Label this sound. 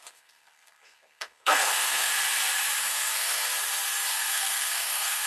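table saw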